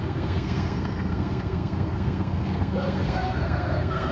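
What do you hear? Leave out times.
Steady low hum of an engine running, typical of a boat motor idling, with wind on the microphone.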